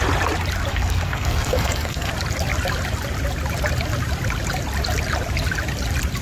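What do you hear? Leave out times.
Small shallow stream flowing and gurgling over its bed in a steady rush.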